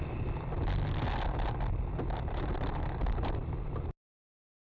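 Vehicle driving noise: a steady low rumble with crackling that cuts off suddenly into silence about four seconds in.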